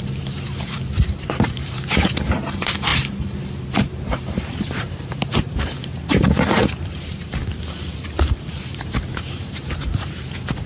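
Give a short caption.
Hands squeezing, stretching and tearing thick fluffy slime, giving irregular sticky crackles and pops, a few of them louder.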